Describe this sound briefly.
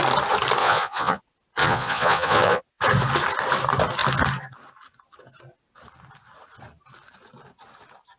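Aluminium foil boat being crumpled and folded smaller by hand.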